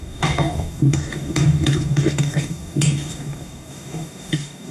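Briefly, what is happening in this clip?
A metal spoon scraping thick cream of mushroom soup out of a tin can and stirring it in a mixing bowl, with scattered clinks and knocks.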